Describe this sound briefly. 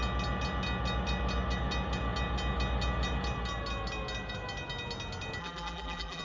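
EMD GP9 diesel locomotive's 16-cylinder 567 two-stroke engine throttling up as it pulls slowly toward a grade crossing.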